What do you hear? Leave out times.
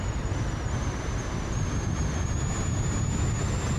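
Car driving at speed, heard through an outside-mounted camera: a steady low rumble of wind buffeting the microphone and road noise, with a thin high whistle held throughout.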